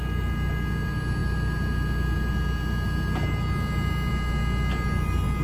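Hitachi Zaxis 210-6 hydraulic excavator's diesel engine running steadily, heard from inside the cab, with a steady high-pitched whine over the engine rumble and a couple of faint clicks.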